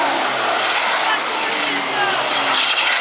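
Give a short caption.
Field of turbo-diesel Formula Truck racing trucks passing on the circuit. The loud engine noise is sustained, and repeated engine notes fall in pitch as each truck goes by.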